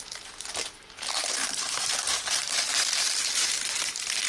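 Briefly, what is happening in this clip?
Plastic packaging bags crinkling and rustling as a boxed audio component is worked out of its wrapping.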